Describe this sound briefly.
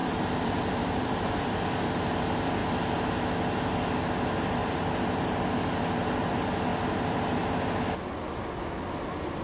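DB class 601 TEE diesel trainset.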